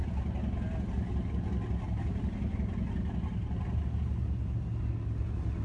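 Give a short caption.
Pilot boat's engine running steadily.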